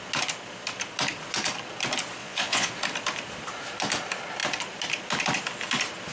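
Typing on a computer keyboard: a run of uneven, sharp keystroke clicks, a few a second.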